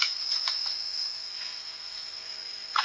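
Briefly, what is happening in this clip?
Steady high-pitched insect chorus, crickets or similar, with a few short spells of clicking and knocking over it.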